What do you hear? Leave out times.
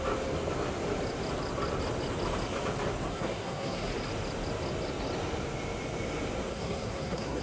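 Loaded coal hopper wagons of a long freight train rolling past at close range, their wheels clicking over the rail joints.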